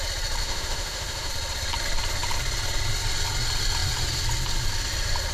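Motorcycle running at low speed over a rough dirt lane, a steady low engine and road rumble with a few small clicks and rattles.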